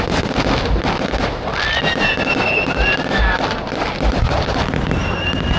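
Fireworks display: a dense run of irregular crackling pops and bangs, with a few high whistles lasting about a second each.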